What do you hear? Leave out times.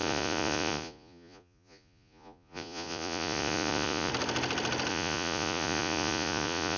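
Janome domestic sewing machine running a straight stitch along a fabric edge in five runs, each stopping and starting again after a short pause.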